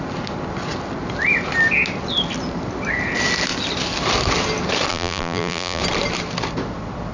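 Plastic cling film crinkling and crackling as it is pulled and stretched over a glass bowl, for about three seconds from partway in. A few faint bird chirps come before it.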